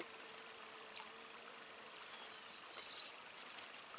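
Chorus of insects such as crickets or cicadas: a steady, high-pitched, unbroken buzzing drone.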